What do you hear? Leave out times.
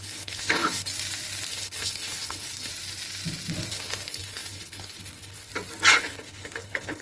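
Sandwich sizzling in butter on a hot flat griddle pan (tawa), with a few sharp knocks of a spatula against the pan.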